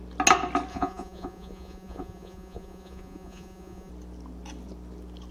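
A person chewing a mouthful of food, with faint scattered mouth clicks over a low steady hum. A short vocal sound comes about half a second in.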